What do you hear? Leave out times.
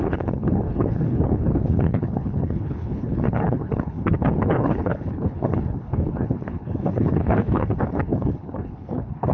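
Wind buffeting a phone microphone outdoors, a low, uneven rushing noise that surges and eases in gusts.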